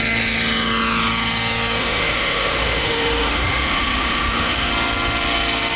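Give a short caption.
90-class T-Rex radio-controlled helicopter in flight, its rotors and drive giving a steady, loud whine made of several tones.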